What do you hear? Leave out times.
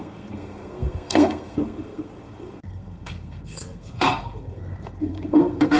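A spoon knocking and scraping against a metal cooking pot as cassava pieces are handled in water: several sharp knocks.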